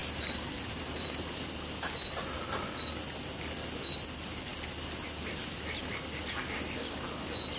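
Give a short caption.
Insects trilling in one steady, high-pitched drone, with faint scattered clicks and short chirps through it.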